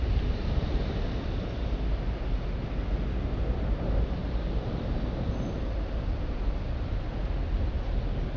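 Steady low rumble from riding a bicycle: wind and road noise on a bike-mounted camera's microphone, with car traffic running alongside.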